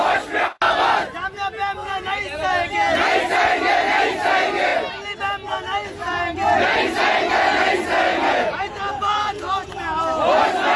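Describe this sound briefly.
A crowd of young men shouting protest slogans together in loud, repeated bursts.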